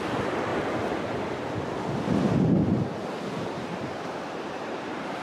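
Steady rush of wind buffeting the microphone mixed with surf washing on the beach, with a brief low swell in the noise about two and a half seconds in.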